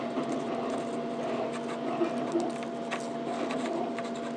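Steady mechanical hum of a 3D printer running, with two constant tones, and faint scratches and small ticks from a brush dabbing liquid latex onto a printed rubber disc.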